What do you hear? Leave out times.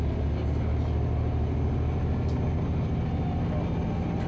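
Volvo B7TL double-decker bus's six-cylinder diesel engine and driveline heard from on board while the bus drives along, the engine note rising and stepping with faint climbing whines.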